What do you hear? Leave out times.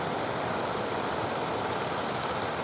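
Steady noise of sea surf mixed with the running engines of jukung outrigger fishing boats, an even rushing with no single engine standing out.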